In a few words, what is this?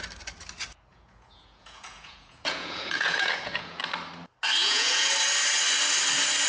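angle grinder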